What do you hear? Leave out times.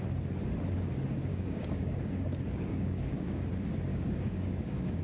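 Fishing boat's engine idling, a loud steady low drone.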